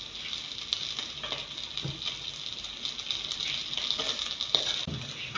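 Chicken frying in oil in a pot, a faint steady sizzle, with a few light knocks of cookware.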